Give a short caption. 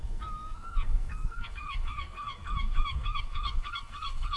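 Surf breaking on a beach, three slow swells of wash.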